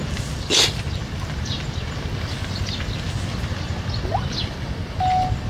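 Hand-handling noise as a thin snare wire is worked over dry straw: faint scattered ticks and rustles, with one sharp click about half a second in, over a low steady rumble. A brief steady high note sounds a little past the middle.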